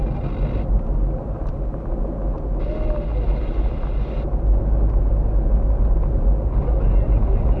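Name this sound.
car interior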